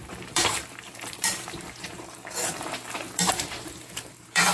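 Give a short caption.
A plastic spatula stirring chunks of bottle gourd and chicken in broth in a metal pan, with irregular scrapes and a dozen or so sharp knocks against the pan.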